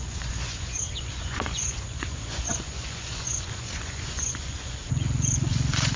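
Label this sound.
insect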